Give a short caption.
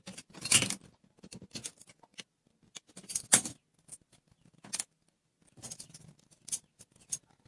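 Light irregular clicks, taps and scratches of handling wooden popsicle sticks, a plastic protractor and a pen on a wooden board.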